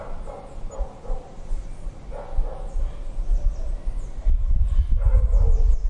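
A dog barking now and then, a few short barks spaced out, over a low rumble that grows louder about two-thirds of the way in.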